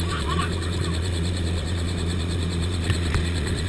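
Helicopter engine and rotor running steadily on the ground after landing, heard from inside the cabin as a constant low hum, with a couple of faint clicks a little after three seconds in.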